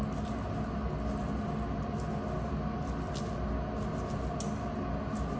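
Steady low background hum, with a few faint soft ticks as a long knife slices serially through a halved kidney on a cutting board.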